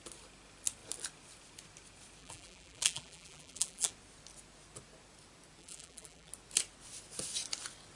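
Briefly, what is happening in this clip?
Fingernails picking and peeling the paper backings off small foam adhesive dots: faint, scattered clicks and scratches.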